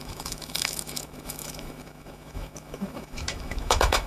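Crinkling, crackling eating sounds, then about four seconds in a quick run of three or four sharp clacks as chopsticks are set down on a plate, the loudest sound here.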